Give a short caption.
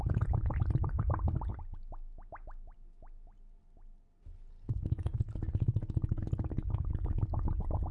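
Recorded right whale calls.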